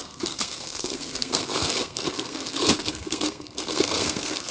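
Clear plastic packaging crinkling and rustling with many small crackles as a plastic dosing container is pulled out of its wrapping.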